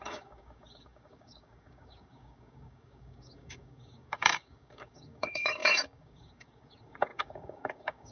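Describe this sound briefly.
Lock cylinder and its small metal parts handled by hand during a rekey.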